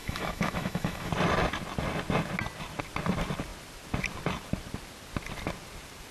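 Handling noise of fishing line being pulled in by hand: scattered small clicks, taps and rubbing, the sharpest click about two and a half seconds in, over a low rumble.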